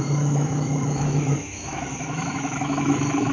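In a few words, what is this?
elephant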